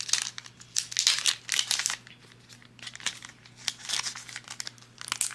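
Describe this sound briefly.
Holographic foil zip pouch crinkling as it is handled and filled, in irregular bursts of sharp rustling.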